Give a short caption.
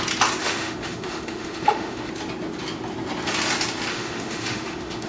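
Paper sleeve of Ritz crackers rustling and crinkling in several short bursts as it is handled, with a few light clicks and knocks on the counter.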